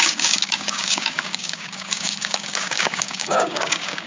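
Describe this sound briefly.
Frozen leaves on a shrub crackling and rustling as a hand handles them.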